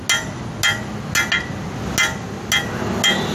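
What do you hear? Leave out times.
Blacksmith's hammer striking metal on an anvil while forging tongs from 12 mm square stock.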